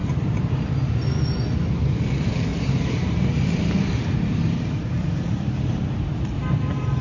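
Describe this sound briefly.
Steady road-traffic noise of a busy street, with vehicle engines running as a continuous rumble.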